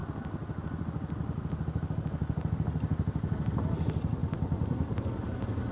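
ATV engine running at low trail speed: a faint, steady low putter of evenly spaced firing pulses.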